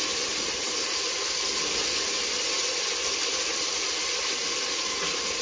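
Flour-dredged squirrel pieces frying in hot oil, a steady, even sizzle.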